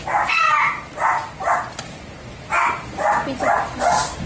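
A dog barking, about eight short high-pitched yaps in two runs, the second starting a little under three seconds in.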